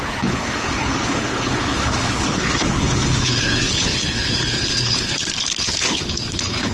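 Vending machine's plastic take-out flap clacking as it is pushed open, then a plastic candy bag crinkling as it is pulled out of the tray, over a steady hum of street traffic.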